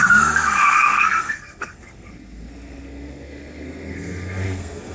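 An Acura sedan's tyres squeal as it turns sharply into a parking space, a wavering high squeal for about a second and a half. The engine is then heard running low and quiet as the car rolls to a stop.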